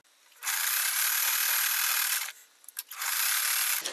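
Electric sewing machine running as it stitches a seam through pieced fabric scraps: a steady run of about two seconds, a short stop, then it runs again.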